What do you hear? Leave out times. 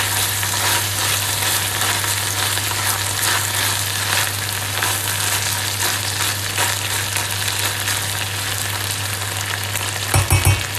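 Small dried fish (omena) and onions sizzling as they fry in a stainless steel saucepan while being stirred with a silicone spatula; the sizzle slowly dies down.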